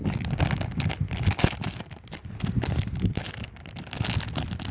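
Clear plastic toy packaging crinkling as hands grip and pull at it, a dense run of irregular crackles.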